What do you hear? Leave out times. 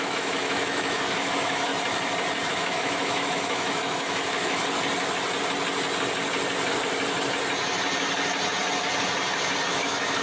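Large marine diesel engine running loudly and steadily: a dense, even clatter with a constant hum and no change in speed.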